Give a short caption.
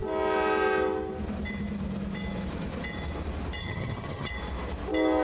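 Diesel freight locomotive running with a steady, deep throbbing rumble as it nears and passes, sounding its multi-note air horn.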